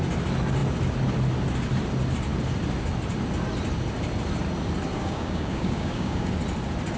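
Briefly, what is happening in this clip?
Freight train passing: boxcars rolling over the rails with a steady rumble and rattle under a constant low drone.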